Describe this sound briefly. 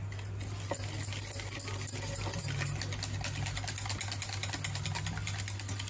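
Wire whisk beating eggs in a stainless steel bowl: rapid, even clicking of the wires against the metal.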